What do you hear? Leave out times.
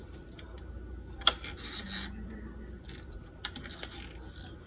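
Filament being fed by hand through a snap-in printed plastic filament guide into a 3D printer's extruder: faint scattered plastic clicks and light scraping.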